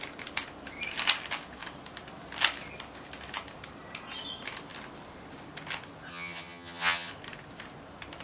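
A 3x3 Rubik's Cube being scrambled by hand: irregular plastic clicks and clacks as its layers are twisted, with a few louder snaps.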